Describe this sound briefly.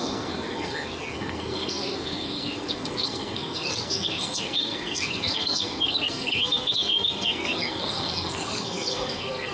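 Dawn chorus of many songbirds in a forest, singing at once: a dense, continuous tangle of chirps, whistles and trills that swells and eases.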